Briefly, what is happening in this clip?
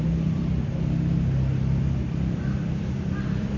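A vehicle engine running with a steady low hum, amid city street ambience.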